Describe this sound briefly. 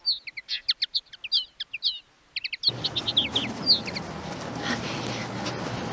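Songbirds chirping and warbling in quick, varied phrases.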